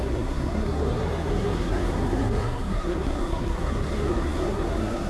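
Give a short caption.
Honda Pop 110i's small single-cylinder four-stroke engine pulling away under acceleration, its pitch rising.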